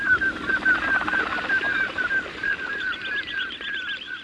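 A flock of common scoters calling: many short piping whistles, several a second and overlapping, over a low steady hum, fading out near the end.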